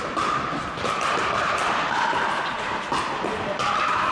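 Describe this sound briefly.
Pickleball paddles striking a hard plastic ball: a series of sharp pops at irregular spacing, with more pops from neighbouring courts, echoing in a large indoor hall over a steady background din.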